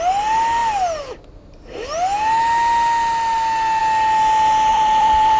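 Xiaomi Mijia handheld cordless vacuum cleaner's motor switched on and spinning up with a rising whine, winding down after about a second, then switched on again about one and a half seconds in and running with a steady high-pitched whine.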